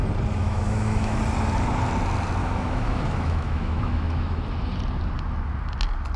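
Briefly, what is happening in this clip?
Wind buffeting the microphone of a camera on a moving bicycle, over a steady rumble of riding on asphalt.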